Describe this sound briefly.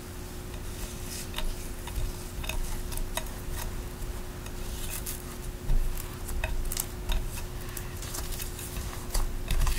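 Hands working clear slime coated in glitter in a glass pie dish.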